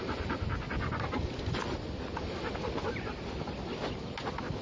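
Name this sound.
dog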